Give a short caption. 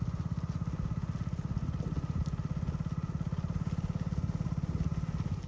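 Motorcycle engine running steadily at low speed, a fast even putter.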